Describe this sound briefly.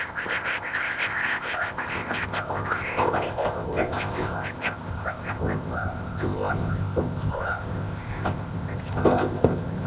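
Canada geese honking and ducks quacking on the water, calling in irregular bursts.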